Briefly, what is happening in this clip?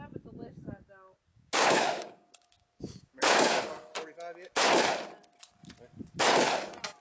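Pistol shots fired one at a time, ten in all.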